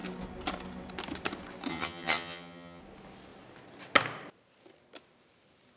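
Scattered metallic clicks and rattles as an aluminium briefcase is handled, then one loud knock with a short ring about four seconds in as the case is set down, followed by two faint clicks. A low sustained drone fades out underneath during the first four seconds.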